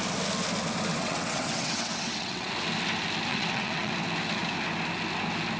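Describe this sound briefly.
Tractor engine running steadily under load while pulling a PTO-driven Happy Seeder, its rotor working through dry straw stubble.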